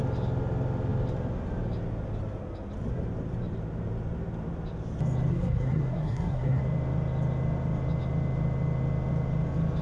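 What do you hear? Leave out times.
City bus engine droning steadily, heard from inside the passenger cabin.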